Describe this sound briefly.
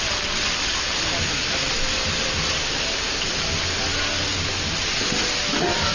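Marinated chicken pieces sizzling on a hot flat-top griddle, a steady frying hiss.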